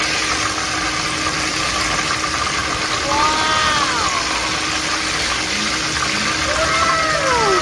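Hot oil sizzling steadily as battered chicken proventriculus (proben) deep-fries in a pan, with a faint steady hum underneath.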